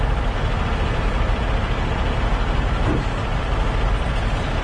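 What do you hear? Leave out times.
Heavy diesel truck engines running steadily, a deep continuous rumble, from the rotator wreckers and tractor-trailer holding and positioning a lifted excavator.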